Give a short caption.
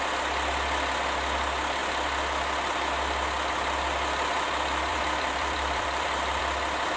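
A large engine idling steadily, a deep even hum with a constant rumble above it and no change in speed.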